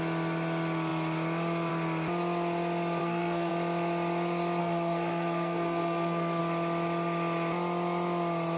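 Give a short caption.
Boat engine running at a steady speed, its pitch stepping slightly a few times.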